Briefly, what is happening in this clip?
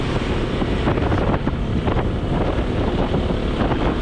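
Vehicle engine running steadily while travelling along a road, with road noise and wind buffeting the microphone.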